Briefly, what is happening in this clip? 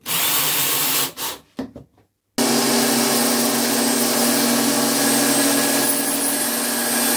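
Bench-mounted circular saw (table saw) running steadily, its motor hum constant, while a wood block on a plywood sled is fed into the blade for an angled cut.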